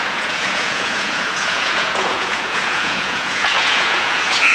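Steady, noisy ice hockey rink sound with skates scraping on the ice and crowd murmur. Near the end an arena buzzer starts, a steady buzzing tone.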